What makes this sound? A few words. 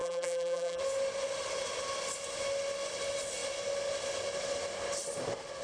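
train traction motor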